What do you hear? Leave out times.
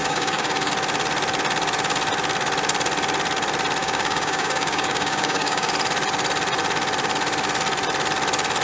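Steady machine-like whirring noise with a constant mid-pitched tone over an even hiss.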